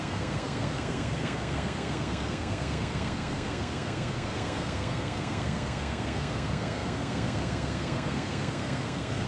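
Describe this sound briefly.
Steady rushing noise, even from low to high pitch, with no distinct events.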